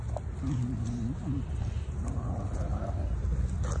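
English bulldog puppy vocalizing while rolling on her back: a wavering, whiny grumble about a second long starting about half a second in, followed by softer breathy snuffling.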